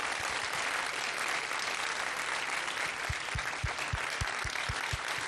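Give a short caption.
Audience applauding steadily.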